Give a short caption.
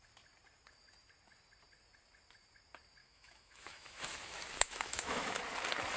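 A steady high insect chorus, with small scattered rustles and snaps from undergrowth.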